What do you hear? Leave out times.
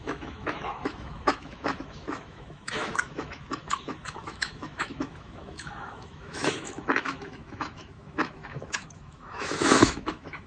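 Close-up mouth sounds of a person eating enoki mushrooms.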